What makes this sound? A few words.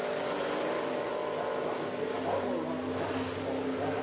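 drag race car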